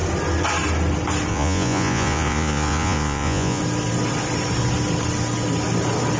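Automatic bag-opening (pocket-welting) sewing machine running with a steady mechanical hum. There are two short hisses about half a second in.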